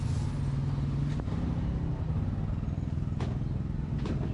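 A motor vehicle engine running close by in street traffic, a steady low hum, with three short sharp clicks.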